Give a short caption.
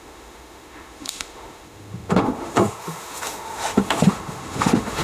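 A person climbing into a car's driver's seat, with the door and seat sounding.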